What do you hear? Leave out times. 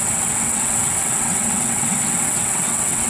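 Steady insect chorus, a continuous high buzz with a fast, even pulse.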